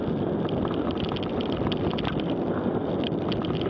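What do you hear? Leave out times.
Mountain bike coasting fast down a rough dirt forest trail: wind noise on the Garmin VIRB action camera's microphone over the rumble of tyres on dirt and stones, with frequent small rattles and clatter from the bike.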